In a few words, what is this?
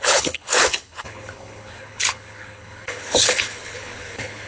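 blowtorch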